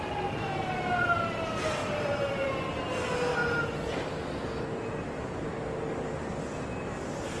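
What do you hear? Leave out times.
Kintetsu electric commuter train braking into the station.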